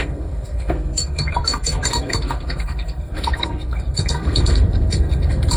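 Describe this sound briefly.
Light, irregular clicks and taps of small objects being handled on a workbench, a few at a time, some with a faint ring, over a low steady hum.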